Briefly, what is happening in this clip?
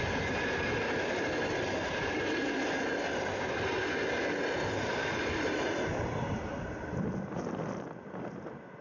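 EP2K electric locomotive and its passenger coaches rolling past at speed: loud steady noise of steel wheels on the rails.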